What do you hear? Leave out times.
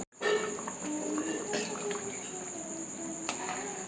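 Steady high-pitched chirring of crickets, with a few light clicks of a spoon stirring in a steel pan.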